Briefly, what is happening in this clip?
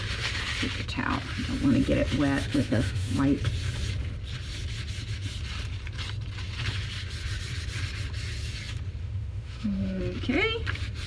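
Hands and a tissue rubbing and smoothing glued shiny paper flat on a journal cover, a dry brushing sound that comes and goes.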